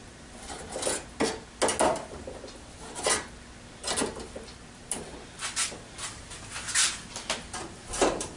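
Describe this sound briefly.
Plier-type saw set squeezed onto the teeth of a one-man crosscut saw, tooth after tooth, setting them.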